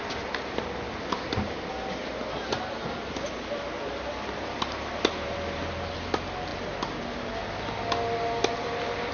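Tennis balls struck by rackets and bouncing on a clay court during a rally: a dozen or so short, sharp pocks at uneven spacing, over faint background voices.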